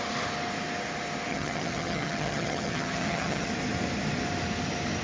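Electric blower fan of an inflatable slide running steadily, a constant rushing drone with a steady whine in it.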